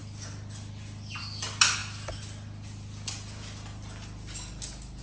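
A small dog pawing at a wire birdcage: scattered light clicks and rattles, with one sharp clack a little over one and a half seconds in. A few short, falling animal squeaks come in between. A steady electrical hum runs underneath.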